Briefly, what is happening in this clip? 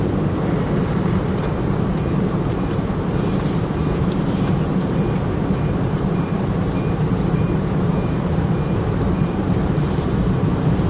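Steady car-interior road and engine noise while driving.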